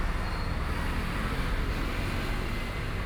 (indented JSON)
{
  "title": "Jianguo 3rd Rd., Sanmin Dist. - walking on the Road",
  "date": "2014-05-16 11:09:00",
  "description": "walking on the Road, The main road, Traffic Sound, Pedestrians, Various shops voices",
  "latitude": "22.64",
  "longitude": "120.29",
  "altitude": "10",
  "timezone": "Asia/Taipei"
}